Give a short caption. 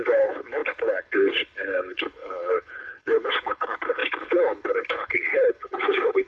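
Continuous speech with a narrow, phone-like sound, lacking both deep bass and high treble.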